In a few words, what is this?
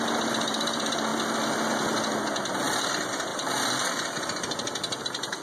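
car engine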